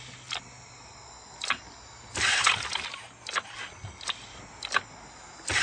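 Honda BF5 four-stroke outboard, running on butane pushed straight into the carburettor, being pull-started. Two short cranking bursts from the recoil starter come about three seconds apart, a few small clicks fall between them, and the engine does not catch.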